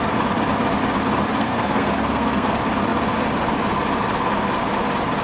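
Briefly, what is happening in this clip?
Mitsubishi Colt Diesel truck's diesel engine idling steadily.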